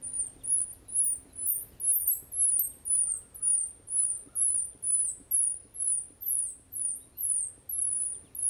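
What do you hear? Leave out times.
A hunter's squirrel distress call.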